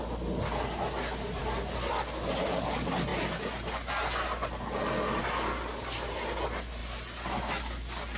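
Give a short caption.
Garden hose spray nozzle jetting water against an inflatable vinyl pool, the spray noise swelling and fading as the jet moves over the plastic.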